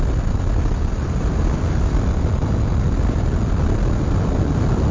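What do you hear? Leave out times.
Riding wind rushing over the microphone, mixed with a Honda CBR500R's parallel-twin engine running at road speed: a steady, loud rush with no pauses.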